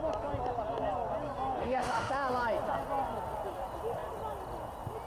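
Young players' high voices calling and shouting across a football pitch, with one louder call about two seconds in, over a low wind rumble on the microphone.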